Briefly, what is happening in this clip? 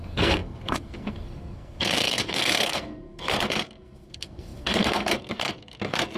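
Cordless brushless impact wrench hammering on bolts, loosening them to drop the transmission lower. It goes in several short bursts.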